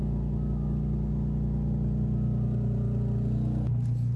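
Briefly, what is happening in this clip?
Infiniti G35's VQ35DE V6 idling steadily, still on its busted Y-pipe.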